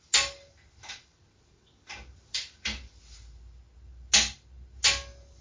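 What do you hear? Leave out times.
Sharp metallic clicks of a torque wrench and its ratchet as the cylinder head bolts of a Honda K20A2 engine are torqued down in stages. A quick run of ratchet clicks comes early. Loud single clicks follow at intervals, two of them with a brief ringing clink.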